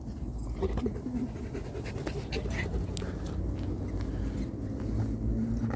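Dogs panting and sniffing at close range as a Caucasian Ovcharka noses a Pomeranian, with many light scuffs and clicks from about half a second in.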